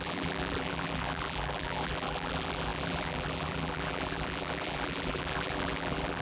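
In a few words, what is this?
waves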